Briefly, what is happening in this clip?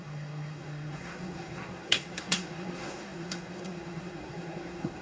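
Solder fume extractor fan running steadily.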